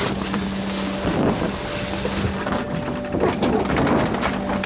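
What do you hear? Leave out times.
Water sloshing and splashing against the hull of a slowly moving sailing yacht in several irregular surges, over a steady low hum.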